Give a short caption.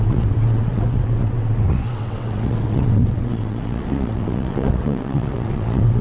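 Boat motor running with a steady low hum, with wind buffeting the microphone.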